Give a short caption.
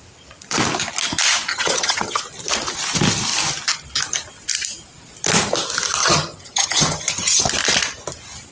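Packing tape and cardboard being cut with a utility knife and torn off a box, with crinkling plastic wrapping.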